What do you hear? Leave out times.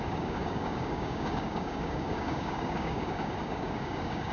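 Passenger train crossing a river bridge.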